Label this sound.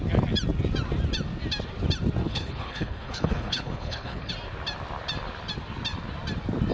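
geese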